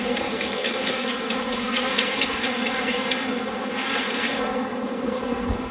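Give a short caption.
A swarm of honeybees in flight, filling the air with a dense, steady buzzing hum.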